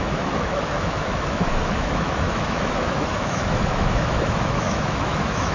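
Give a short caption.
Floodwater flowing strongly across a road: a steady rushing noise.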